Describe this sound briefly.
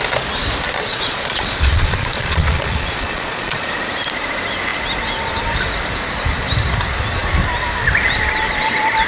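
Outdoor garden ambience: small birds chirping and calling at intervals.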